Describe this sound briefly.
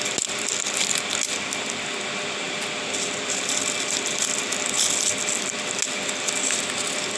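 Wood fire crackling in a metal fire pit, with scattered sharp pops.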